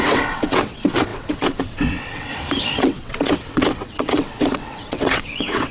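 Metal hand tool scraping and picking at the decayed, insect-eaten surface of an antique pine log, in short scratchy strokes about two or three a second, clearing out loose rotten wood.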